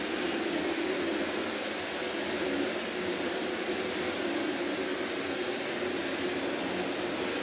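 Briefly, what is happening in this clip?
Drywall texture spray gun spraying continuously.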